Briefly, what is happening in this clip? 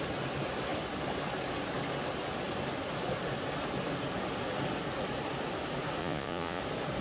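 Small waterfall in a rocky mountain stream, water spilling over boulders into a pool with a steady rushing splash.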